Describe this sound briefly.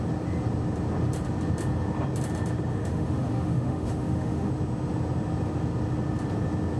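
Cabin noise aboard a JR Shikoku 2700 series diesel railcar at speed: a steady drone from the running gear and its underfloor diesel engine, over the rumble of wheels on rail. A few faint high clicks come in along the way.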